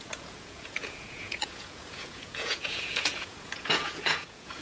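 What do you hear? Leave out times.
Mukbang eating sounds, sped up: chewing omurice and kimchi, with a metal spoon and fork clicking against a ceramic plate and bowl. Scattered small clicks.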